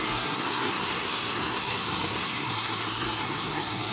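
New Holland 640 tractor's diesel engine running steadily under load while it pulls a nine-tine cultivator through the soil.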